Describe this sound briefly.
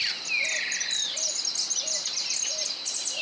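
A chorus of small birds chirping and singing over a steady high insect buzz.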